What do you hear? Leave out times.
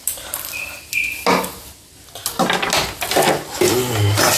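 Knocking and rattling of hard plastic and metal parts as a portable embroidery machine is handled and its mechanism checked, in two bouts with a single sharp knock between them. A brief high tone sounds just before the knock.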